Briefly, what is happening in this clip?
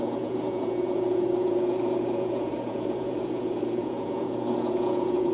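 Drill press running steadily with a steady hum, a small twist bit boring a pin hole into a hardwood block.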